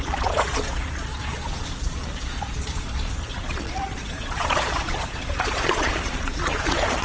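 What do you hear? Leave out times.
Floodwater sloshing and swishing as someone wades through it, a few soft swishes coming in clusters of strokes, over a steady trickling background.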